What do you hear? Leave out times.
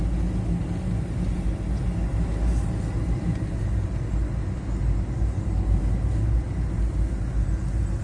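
Steady low rumble of a car driving: engine and tyre noise on the road. Three short knocks or clicks are spread through it.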